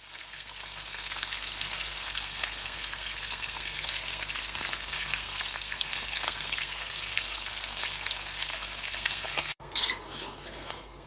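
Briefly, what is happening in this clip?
Polenta being stirred in a pot.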